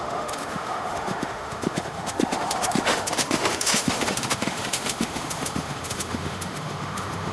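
Hoofbeats of a cantering pinto horse on a sand arena, growing louder as it passes close about midway, then fading as it moves away.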